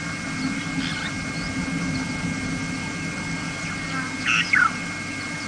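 Wild birds calling: a few short, sharp calls that drop in pitch, the loudest pair about four and a half seconds in, over a steady low hum.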